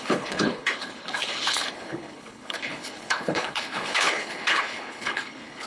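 Scattered light clicks, taps and scrapes of an ASUS ROG Strix GTX 1050 Ti graphics card being handled and pushed against a PCIe riser slot while it is lined up for seating, with the loudest knock about four seconds in.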